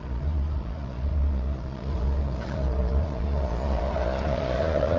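Low, steady rumble of vehicle noise, swelling a little near the end.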